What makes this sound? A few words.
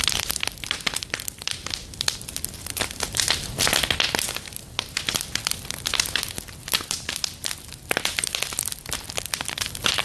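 wind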